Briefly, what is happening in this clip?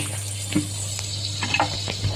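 Water trickling in a land crab's tank over a steady low hum.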